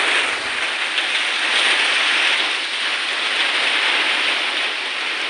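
Heavy rain pouring down in a storm: a loud, steady rushing hiss that swells and eases a little.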